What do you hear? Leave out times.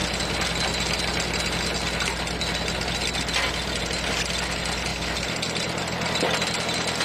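Tractor engine running steadily, turning a PTO-driven cone screw log splitter as the screw bores into a wet ash log. A few sharp cracks sound as the wood splits.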